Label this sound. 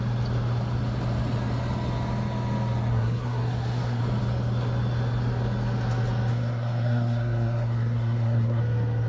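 bulldozer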